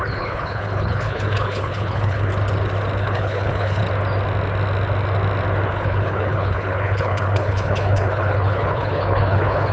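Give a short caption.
Steady outdoor background noise with a low hum, slowly easing off, and a few faint high ticks that come and go.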